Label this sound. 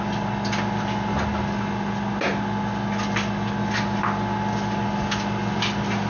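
hum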